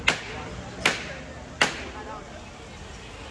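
Three sharp knocks of a capataz's llamador striking the costaleros' rehearsal frame, evenly spaced under a second apart, each with a short ringing tail: the call to the bearers beneath it. Low crowd chatter underneath.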